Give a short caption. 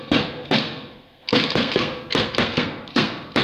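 Hand dumbbells clacked together in unison by a large group doing a drill.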